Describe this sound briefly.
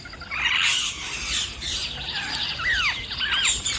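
Parrots in a tree calling: many short squawks and chirps overlapping throughout.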